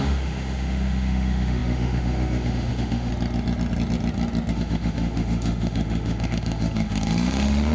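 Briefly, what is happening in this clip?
Vintage open sports car engines running and being blipped.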